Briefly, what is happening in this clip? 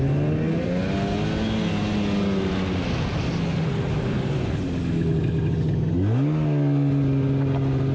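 Snowmobile's two-stroke engine running on the trail under a loud rushing noise.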